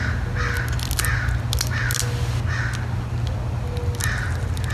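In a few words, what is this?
crow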